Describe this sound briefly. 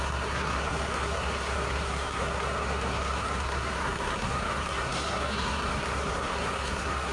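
Small farm tractor's engine running steadily, its pace unchanged throughout.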